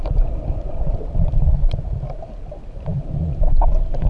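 Muffled underwater sound picked up through an action camera's waterproof housing: low rumbling swishes of water moving around the camera as the snorkeler swims, with scattered small clicks. The strongest swell comes about three and a half seconds in.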